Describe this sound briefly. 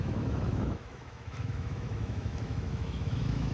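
Motorcycle engine running loud and close with a fast, pulsing rumble.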